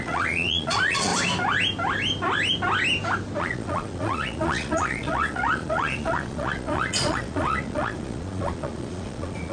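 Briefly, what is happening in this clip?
Guinea pig wheeking.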